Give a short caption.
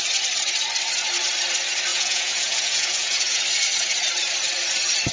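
Angle grinder with an abrasive disc cutting a steel pipe.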